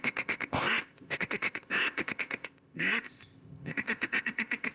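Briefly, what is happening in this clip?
Mallard-style duck call blown close by, calling to a duck flying out front.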